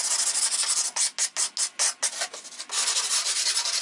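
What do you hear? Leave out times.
Hand sanding the edge of a thin plywood panel with a sandpaper-faced sanding block: a scratchy rubbing in long runs, broken in places by quick rows of short back-and-forth strokes.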